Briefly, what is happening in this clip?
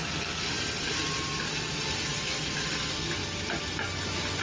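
Cabbage and other yakisoba ingredients sizzling steadily on a hot flat iron griddle (teppan) as they are stirred and turned with a metal spatula and chopsticks.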